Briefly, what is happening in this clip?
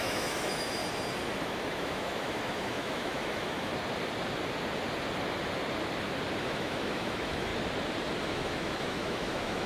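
Steady rushing noise of surf.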